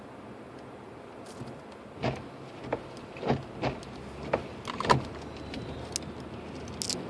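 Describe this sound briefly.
Inside a car's cabin, driving slowly on snow-covered roads.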